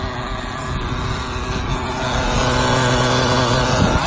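Traxxas Jato 3.3 nitro RC car's small two-stroke glow engine running with a steady buzz. It gets louder about halfway through and revs up near the end.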